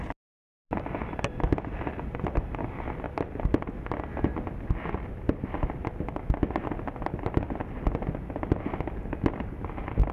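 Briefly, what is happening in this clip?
Aerial fireworks display in a dense barrage: many shells bursting in quick, overlapping bangs and crackle.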